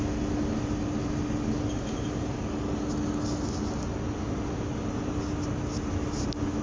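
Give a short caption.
A ship's engine and machinery drone steadily under way at sea, with a constant low hum over an even rumble.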